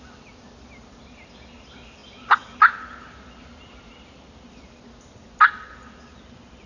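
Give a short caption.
Turkey call worked by a hunter, imitating hen turkey yelps to draw in a gobbler. There are a few single sharp notes.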